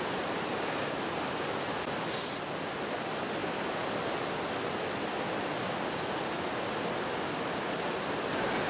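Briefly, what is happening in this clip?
Whitewater rapids of a fast, rocky river rushing steadily, a constant loud wash of water.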